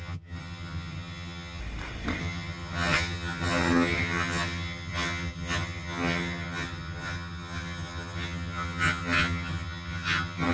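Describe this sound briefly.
Several motocross bike engines running at idle.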